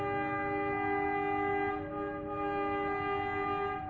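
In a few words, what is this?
train horn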